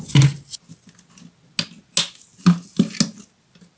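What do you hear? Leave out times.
Clicks, knocks and scraping of hard plastic and metal parts as the dismantled Bosch GWS 7-125 angle grinder's housing and switch assembly are handled, with two longer stretches of rapid rasping scrapes.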